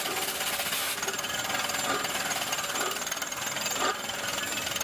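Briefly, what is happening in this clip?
Down-the-hole drill rig boring into rock: steady rapid percussive hammering with a hiss of compressed air.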